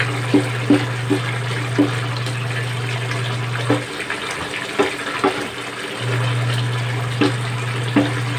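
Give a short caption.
Coconut-milk sauce with jackfruit simmering and bubbling in a wide aluminium pan as a wooden spatula stirs it, with scattered short pops.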